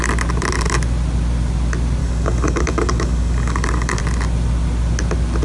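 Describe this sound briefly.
Pointed dip-pen nib scratching faintly across paper in a few short strokes while a copperplate letter is written.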